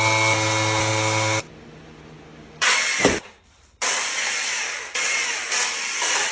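Power carving tools on wood in quick cuts: a motor running at a steady pitch, then a chainsaw cutting into a log in a short loud burst with a falling pitch, then a steady rough grinding as wood is sanded and shaped with an angle grinder.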